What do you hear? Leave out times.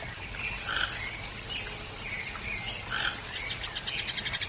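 Toco toucan calling.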